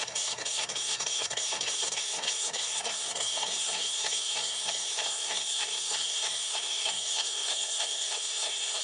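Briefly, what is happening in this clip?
Myford ML7 lathe starting up.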